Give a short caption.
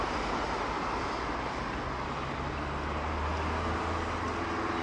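Road traffic on a city street: motor vehicles running past with a steady low engine hum that slowly fades.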